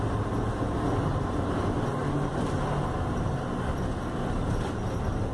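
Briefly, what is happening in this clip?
Mercedes-Benz OF-1519 city bus's diesel engine running, heard from inside the bus cabin as it moves through traffic. The engine pitch rises and falls a few times as the bus speeds up and eases off.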